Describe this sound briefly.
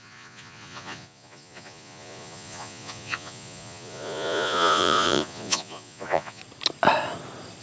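Water sloshing and splashing with scattered knocks and clatters of work on the water.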